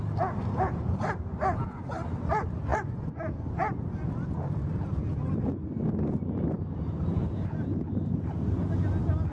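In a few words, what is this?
dog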